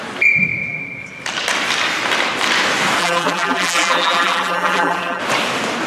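Game noise in a hockey rink: crowd voices and thuds, with a high steady tone for about a second, starting about half a second in.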